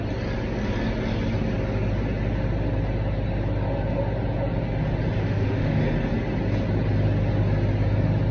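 Steady low background rumble with a deep hum, swelling slightly in the middle of the stretch and easing again near the end.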